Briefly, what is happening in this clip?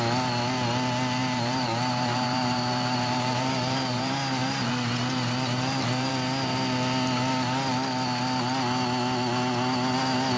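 Small engine of a CHING YEE mini rotary tiller running steadily under load as its tines cut through weeds and soil, its pitch wavering slightly.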